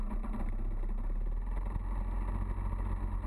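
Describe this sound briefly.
2002 Honda CR250R's single-cylinder two-stroke engine running steadily while the bike is ridden along a dirt trail.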